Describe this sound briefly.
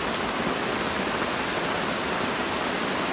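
Steady rain falling on forest. It makes an even, unbroken hiss with no thunder.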